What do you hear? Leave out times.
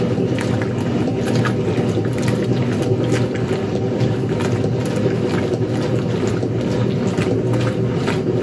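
1957 Blackstone 350 automatic washer in its wash agitation, churning a load of work pants in soapy water. A steady mechanical hum runs under continuous sloshing and splashing of the water.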